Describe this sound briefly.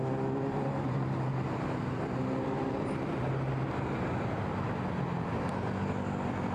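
Heavy city road traffic heard from a bicycle in the bike lane: a steady din of engines and tyres.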